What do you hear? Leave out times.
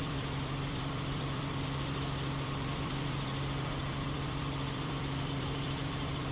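Helicopter in flight: a loud, steady drone of engine and rotors with a constant low hum, unchanging throughout.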